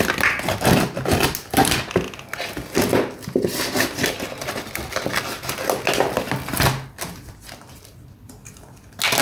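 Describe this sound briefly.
Clear plastic bag around a whole jamón serrano leg crinkling and rustling as it is worked open and pulled off the ham, in several spells separated by short pauses.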